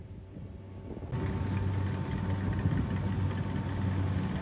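Kubota DC-70 combine harvester's diesel engine running steadily, a deep hum with a thin steady whine above it, much louder from about one and a half seconds in.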